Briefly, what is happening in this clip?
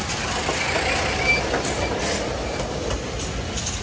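Toden Arakawa Line tram running on its rails, a dense clattering running noise.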